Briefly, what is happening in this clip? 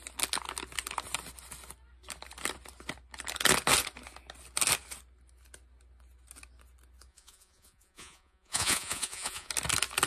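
A paper packet being torn open and crinkled by hand, in irregular rustling bursts.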